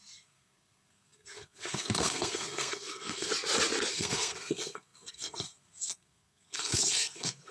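Stiff waxed canvas of a Filson Tin Cloth travel kit crackling and rustling as hands squeeze and crumple it, in two spells, with a sharp crack about two seconds in.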